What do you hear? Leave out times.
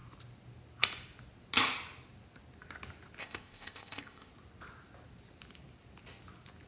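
Rubber skin of a squishy emoji stress ball being pulled and opened by hand.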